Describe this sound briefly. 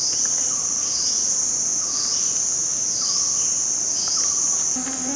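Forest insects drone steadily at a high pitch, with a run of short falling chirps repeating over them.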